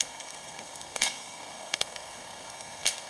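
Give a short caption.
Small campfire of a couple of logs and sticks crackling: sharp pops at irregular intervals.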